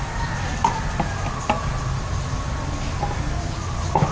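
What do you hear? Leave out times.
A few light clicks and knocks of plastic, a spatula and plastic cups handled while stirring colour into soap batter.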